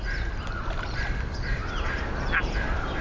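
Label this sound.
animal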